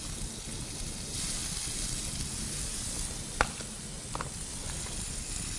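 Chopped garlic sizzling on a hot iron teppanyaki griddle plate: a steady frying hiss that starts abruptly, with two light clicks about four and nearly four and a half seconds in.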